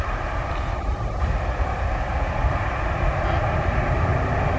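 Jet engines of an Airbus A320-family airliner climbing away at takeoff power: a steady, deep rumble.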